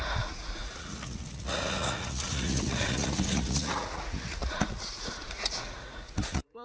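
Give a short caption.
Mountain bike riding fast down a rough forest dirt trail: a continuous rumble of tyres on dirt, with frequent knocks and rattles as the bike goes over bumps and roots.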